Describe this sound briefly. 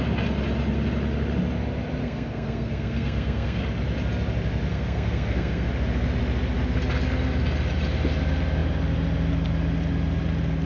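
A heavy diesel engine running under changing load, its pitch stepping up and down.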